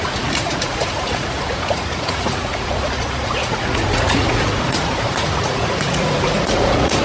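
Wood campfire crackling, with irregular sharp pops that come louder and more often near the end as the fire is poked with a stick, over a steady low rumble of running water.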